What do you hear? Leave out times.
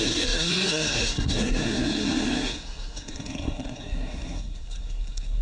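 KTM EXC 250 two-stroke enduro engine revving hard.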